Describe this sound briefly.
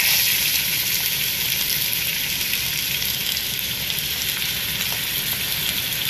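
Raw stuffed chicken breasts sizzling as they are laid into hot olive oil in a cast-iron skillet, with scattered pops and crackles.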